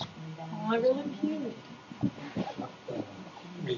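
A person's voice in a small room, with a drawn-out vocal sound that rises and falls about a second in, followed by shorter bits of speech.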